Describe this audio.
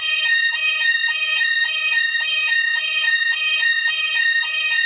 Soundscapes > Indoors
Fire alarm. Excerpts from a much longer recording. Recorded in a small room via Zoom H2n, mid/side mode. Sometimes the mic moves of axis, filtering the incessant noise. "Don't worry, there isn't actually a fire, you see, the alarm is broken."
alarm, alert, beep, beeping, emergency, fire, fire-alarm, siren, warning